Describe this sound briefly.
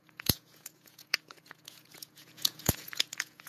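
Foil and plastic gum packaging crinkled and handled close to the microphone: dense, irregular crackling and crinkling with scattered sharp clicks and a few brief pauses.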